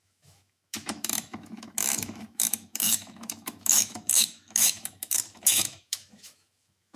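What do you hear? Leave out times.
Hands working plastic electrical connectors and rubber hoses in a car's engine bay.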